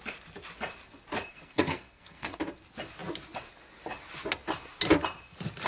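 Irregular clicks, taps and knocks of hand work on a Lexus RX300's plastic trim and power-antenna fittings while its wiring connectors are unclipped with a screwdriver.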